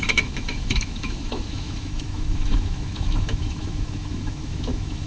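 Steady low hum of a trolling boat's motor, with scattered light clicks and taps from a landed cutthroat trout being handled in a landing net on an aluminum boat floor.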